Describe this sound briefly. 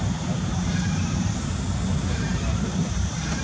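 Steady background noise: a low rumble with an even hiss over it, with faint voices far off.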